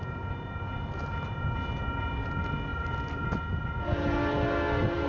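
An approaching train's locomotive air horn sounds one chord blast of about a second and a half, starting about four seconds in. Under it runs the steady ringing of a grade-crossing warning bell.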